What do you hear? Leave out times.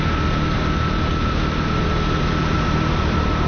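Motorcycle engine running steadily while riding, under a steady rush of wind and road noise.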